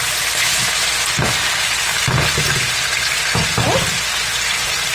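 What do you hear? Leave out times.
Salmon pieces sizzling in hot oil in a nonstick frying pan as more pieces are laid in, a steady frying hiss.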